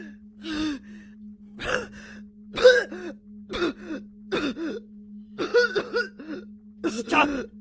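A woman's voice gasping, choking and straining in about a dozen short bursts, over a steady low hum.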